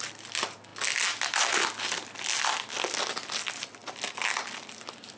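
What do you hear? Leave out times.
Plastic stretch wrap and bubble wrap crinkling and crackling in bursts as it is cut with a razor blade and pulled off new bumper overriders.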